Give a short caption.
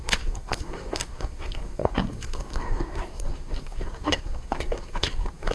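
Close-miked chewing and biting of a soft cream-filled mochi cake: a steady run of small mouth clicks and smacks, with a few sharper clicks scattered through.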